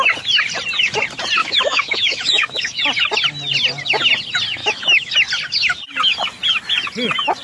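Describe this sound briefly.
A flock of Aseel chickens and chicks calling around a bowl of grain.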